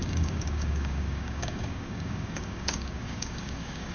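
Typing on a computer keyboard: scattered keystroke clicks, with one louder click near three seconds in.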